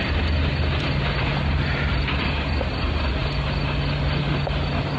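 A long freight train receding down the line: a steady low rumble of wheels on rail with a low drone, slowly fading, with a few brief faint squeaks.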